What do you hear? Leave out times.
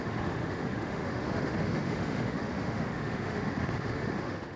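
Steady rushing of wind and road noise from a moving vehicle, heard through an open window with wind buffeting the microphone.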